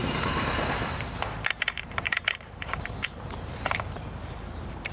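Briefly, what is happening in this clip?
Handling and movement noise as a person steps through a yurt's doorway with a handheld camera: a stretch of rustling.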